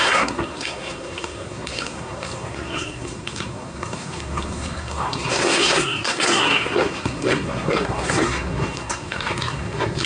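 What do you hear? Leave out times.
Two people eating rice and rajma curry with their hands from steel plates: chewing and mouth sounds, and fingers squishing and mixing rice against the plates, with scattered short clicks and a few louder bursts.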